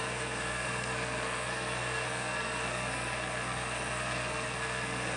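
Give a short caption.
Engine of the yellow rail-mounted ELANC catenary work gantry running steadily at idle: a constant drone with a few held tones that never changes.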